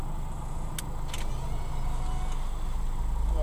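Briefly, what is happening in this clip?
Car engine and tyre noise heard inside the cabin as the car slows on a wet road and rolls up to a stop.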